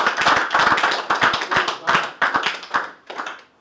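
A group of people applauding, the clapping thinning out and stopping about three and a half seconds in.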